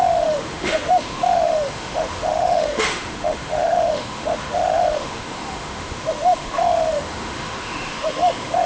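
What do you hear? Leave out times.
Spotted dove cooing.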